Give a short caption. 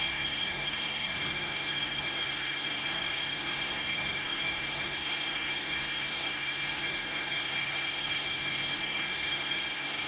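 Radio-controlled scale model helicopter's motor and rotor drive running steadily in flight, heard from inside the fuselage: a loud, even whine of several high steady tones over a dense hiss.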